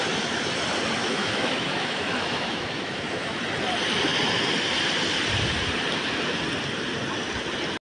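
Sea surf washing onto a sandy beach, a steady rushing that swells a little about four seconds in.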